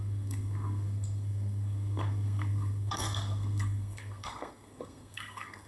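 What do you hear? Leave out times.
A person chewing food with quiet mouth sounds, and scattered light clicks of a fork and knife against a glass bowl.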